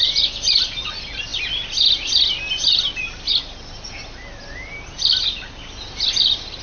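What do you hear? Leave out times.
Small birds chirping in quick runs of short, high notes, over and over.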